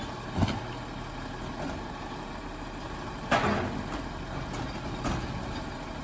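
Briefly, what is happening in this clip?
Peterbilt automated side-loader garbage truck running steadily as it pulls up and stops.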